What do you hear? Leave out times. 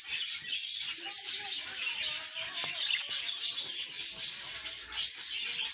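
Budgerigars chattering and warbling without a break, a dense mix of high chirps and squawks.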